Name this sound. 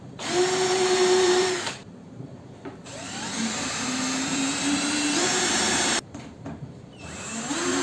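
cordless drill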